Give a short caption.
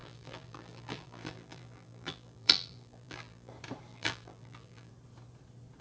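Aluminium bottom case of a 2018 15-inch MacBook Pro being shifted and lined up on the chassis: irregular light clicks and taps of the metal case, in bunches.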